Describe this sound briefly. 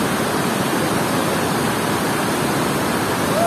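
Water pouring over a concrete dam spillway into a fast, churning river below: a steady, even rush of falling water with no let-up.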